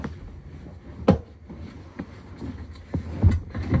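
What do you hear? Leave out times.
Gloved hands handling plastic agar cups and container lids: a scattered run of light clicks and knocks, about eight in all.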